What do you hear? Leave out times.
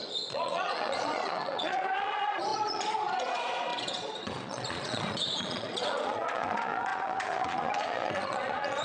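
Basketball game sound in a sports hall: the ball bouncing on the hard court floor, mixed with players' and spectators' voices calling out, all echoing in the large hall.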